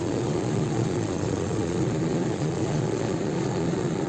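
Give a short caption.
Truck engine running loudly and steadily.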